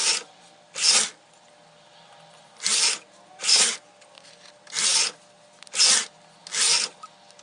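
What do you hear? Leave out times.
Carriage of a Brother KH260 bulky knitting machine pushed back and forth across the needle bed during short-row knitting, each pass a rasping rattle of the carriage over the needles. The first four passes are longer.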